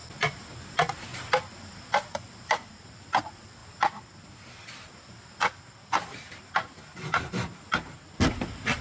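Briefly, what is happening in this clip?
Machete chopping and trimming green bamboo poles.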